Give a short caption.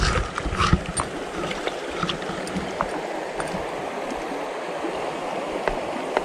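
Shallow river current flowing steadily over a rippling riffle.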